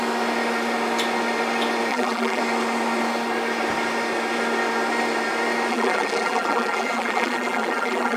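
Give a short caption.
Vitamix blender grinding dry oats and millet into flour in its basic jar.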